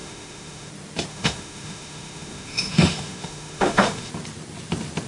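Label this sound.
clicks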